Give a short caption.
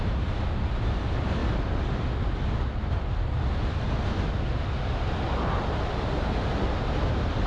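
Steady road and wind noise of a car on the move: a constant low rumble under a rushing hiss.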